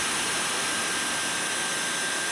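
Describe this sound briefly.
Kerosene-fuelled micro gas turbine jet engine running: a loud steady roar with a thin high turbine whine.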